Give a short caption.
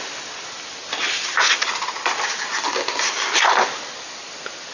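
Pages of a photobook being turned and handled: short papery swishes and rustles at irregular intervals, with quiet gaps between.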